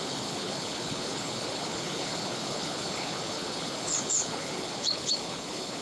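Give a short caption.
Steady wind rushing through grass and trees.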